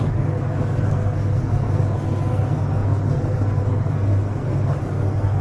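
A steady low machine hum, even in level throughout, like a running kitchen appliance motor or fan.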